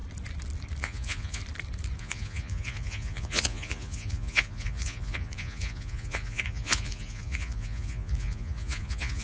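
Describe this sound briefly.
Close-up chewing.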